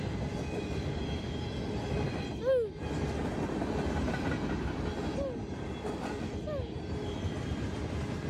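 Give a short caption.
Freight train rolling past at close range: tank cars and gondolas with a steady rumble and the clack of wheels over the rail.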